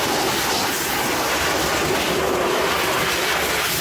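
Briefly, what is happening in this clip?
Hot-water pressure washer jet spraying steadily against a truck's steel chassis frame and air tanks, a continuous hiss of water.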